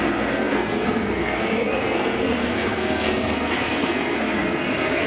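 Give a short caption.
Loud, steady din of a large, busy exhibition hall: crowd and sound-system noise blended into one continuous wash, with no single voice or event standing out.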